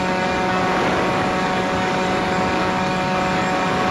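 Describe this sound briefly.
Electric motor and propeller of a foam FPV flying wing, recorded by the onboard camera in flight, running at a steady pitch and mixed with loud wind rush over the microphone.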